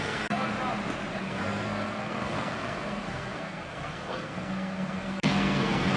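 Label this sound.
explosion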